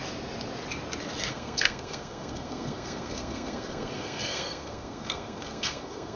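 Boning knife cutting and scraping along a venison front shoulder, following the bone: scattered light clicks and ticks of the blade on bone and the table, with a brief scraping hiss about four seconds in.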